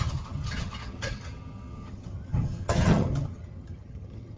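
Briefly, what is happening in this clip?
Scattered handling noises, rustles and light knocks over a steady low hum.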